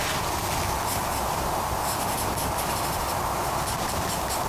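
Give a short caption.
Graphite pencil scratching faintly on drawing paper in many short strokes as fur is sketched in.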